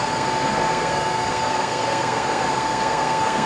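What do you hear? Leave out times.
Steady machinery noise with a constant high-pitched whine running through it, unchanging.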